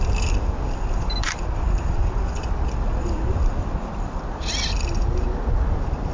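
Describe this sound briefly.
Wind buffeting the microphone of a camera carried aloft by a kite, a steady low rumble.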